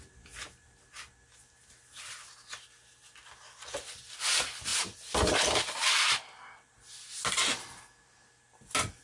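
Hands handling and smoothing stiff old paper pages: soft rustles and rubs as a glued page spread is opened out and pressed flat, loudest a little past the middle, with a couple of light taps near the end.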